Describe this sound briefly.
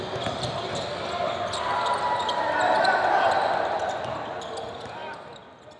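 Basketball game sound in a gym: a crowd chattering, with scattered sharp knocks of a ball bouncing on the court.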